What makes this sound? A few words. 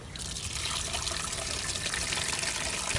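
water tap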